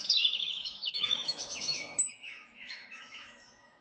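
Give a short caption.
Small birds chirping and singing in bursts of quick, high notes.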